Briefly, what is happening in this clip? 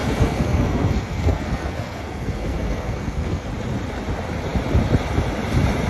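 Rough sea waves breaking and washing over the rocks of a stony shore, with gusting wind buffeting the microphone.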